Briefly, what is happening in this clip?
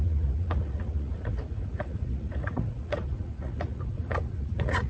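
Irregular light clicks and taps of a hand tool working at the carburetor and cover of a Husqvarna 1100CD chainsaw, the engine not running.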